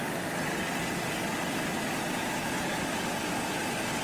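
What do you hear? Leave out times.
Automatic brush-type commercial vegetable washing machine running: a steady, loud mechanical noise with a few faint steady whines over it.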